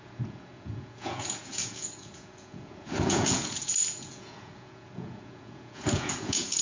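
Metal tags on a vizsla puppy's collar jingling in three bursts as the puppy moves about, with rustling of the bedspread under it.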